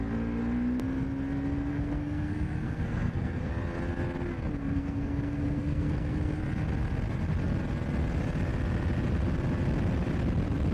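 Bajaj Pulsar 200NS single-cylinder engine pulling the bike up to speed, its pitch climbing, then dropping at an upshift about four seconds in, then running steady at cruising speed. Wind rushes heavily over the microphone throughout.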